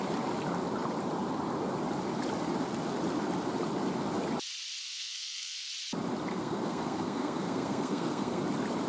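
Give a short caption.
Rushing river water running over rocks in shallow rapids, a steady noise.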